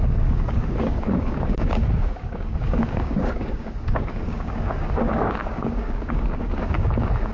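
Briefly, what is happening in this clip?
Mountain bike ridden over a rough trail: wind rumbling on the microphone over a constant clatter and ticking of tyres and bike on the ground.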